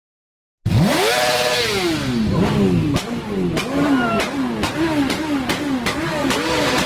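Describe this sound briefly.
An old Suzuki motorcycle's engine being revved hard, its pitch climbing and falling again and again.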